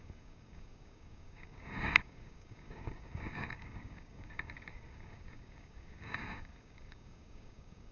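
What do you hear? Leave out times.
Handling noises in a small fishing boat.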